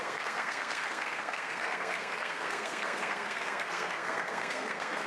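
Audience applauding, a room full of people clapping at a steady level.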